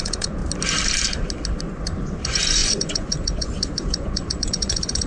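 A spinning reel's drag clicking rapidly as a hooked carp pulls line off. The drag is set deliberately light so the fish can tire. The clicks come in runs that speed up later, with two short rushes of noise about a half and two and a half seconds in.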